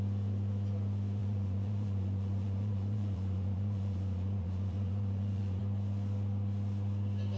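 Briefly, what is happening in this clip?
ED9E electric multiple unit running, heard from inside the passenger car: a steady, deep electric hum over rolling noise.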